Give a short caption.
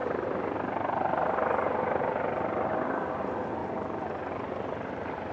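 Airbus E-Fan's two electric ducted fans whining as the plane lines up and takes off.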